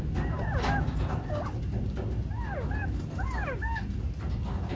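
Bobwhite quail giving soft, faint calls: short arching whistled notes in two small clusters, one about half a second in and another about three seconds in.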